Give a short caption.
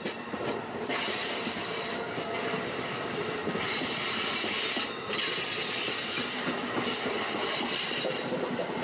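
Amtrak passenger train's stainless-steel Amfleet coaches passing at speed: a steady rush and clatter of wheels on rail.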